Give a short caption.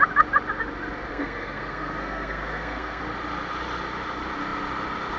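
Go-kart engines running steadily on track.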